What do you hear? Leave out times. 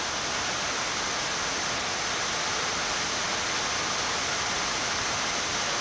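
Steady rushing airflow noise in the flight deck of a Boeing 787-9 climbing after takeoff.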